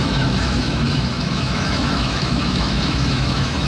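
Recorded thunderstorm ambience from the Thunderspace sleep app, played through a bass-boosted speaker: steady rain with a deep, continuous low rumble of thunder.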